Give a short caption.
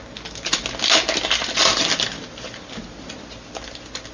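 Foil trading-card pack wrappers being torn open and crumpled by hand.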